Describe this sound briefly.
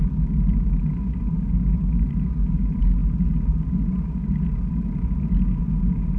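Wind buffeting the microphone of a handlebar-mounted camera on a moving bicycle, a steady low rumble with a faint steady whine underneath.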